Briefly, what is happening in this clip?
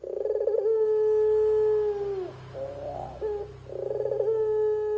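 Barbary dove (domestic ringneck dove) cooing loudly and repeatedly.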